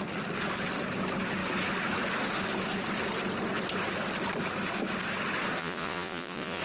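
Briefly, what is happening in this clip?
Sea water rushing and splashing along the hull of a moving boat, with a steady low hum underneath.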